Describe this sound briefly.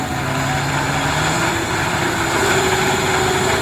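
The diesel engine of a JCB 3DX backhoe loader running under load while the backhoe digs soil, its pitch climbing in steps as it revs to work the hydraulics. After an abrupt change it settles into a deep steady drone, broken by several sharp metallic clanks from the bucket and arm.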